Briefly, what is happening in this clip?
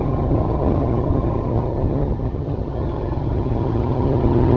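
KTM 1290 Super Adventure S V-twin engine under way, its pitch rising again and again as it accelerates out of bends and dropping at each gear change or roll-off, over a steady low rumble of wind noise.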